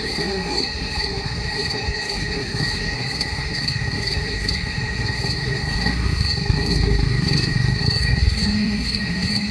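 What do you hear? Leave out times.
Insects, cricket-like, chirping in a steady regular pulse.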